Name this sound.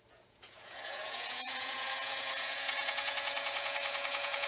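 sewing machine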